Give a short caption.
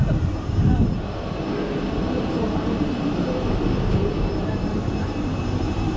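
Steady outdoor rumble and hiss with faint voices in the background.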